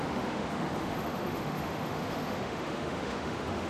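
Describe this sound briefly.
Steady outdoor ambient noise, an even hiss with no distinct sounds standing out.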